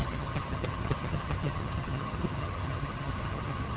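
Horse's hoofbeats on the sand footing of a round pen: irregular low thumps as it moves around, loudest about halfway through, over a steady hum.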